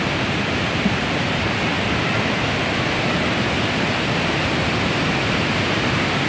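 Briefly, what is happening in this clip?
Water rushing over a series of low, tiered waterfall cascades: a loud, steady, even rush of whitewater that does not change.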